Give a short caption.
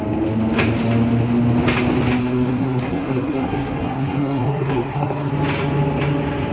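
Vehicle driving along a street, heard from inside: its engine or drive motor runs steadily, rising slightly in pitch, with a few knocks and rattles.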